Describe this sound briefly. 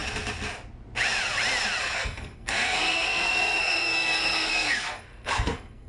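Corded electric drill driving wood screws through a PVC-pipe roller into the landscape timber inside it.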